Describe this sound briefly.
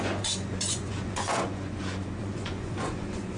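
Kitchen prep clatter.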